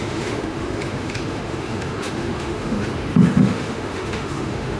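Chopsticks clicking lightly against a porcelain rice bowl and plate while eating, with two short dull thuds about three and a half seconds in.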